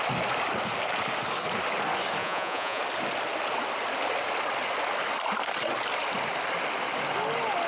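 River current rushing steadily over rocky riffles, with a short burst of sharper splash-like sounds about five seconds in as a hooked panfish is brought in.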